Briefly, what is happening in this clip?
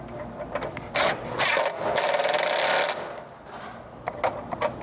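Cordless impact driver with a hex bit running in three short bursts, hammering the 5/16 black button-head bolts tight in a steel rock-slider tread plate, with a few sharp clicks of handling between the bursts.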